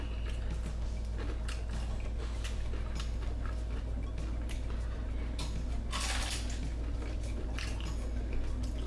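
Close-miked eating sounds: chewing and scattered small crunches and clicks while eating hard-shell tacos, with one longer, louder burst of noise about six seconds in. A steady low hum runs underneath.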